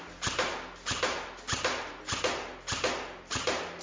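Double Bell M416 electric airsoft rifle firing single semi-automatic shots, about seven in a row a little under two a second, each a sharp report with a short echo, for a muzzle-velocity (FPS) check.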